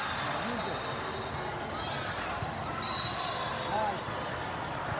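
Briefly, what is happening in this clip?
Gym sound of an indoor volleyball match: spectators chattering, short high squeaks and sharp ball hits through the rally.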